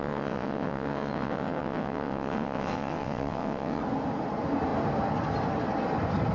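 DB class 111 electric locomotive and its double-deck coaches rolling slowly through the station tracks: a steady train rumble with a constant hum, and a couple of knocks near the end.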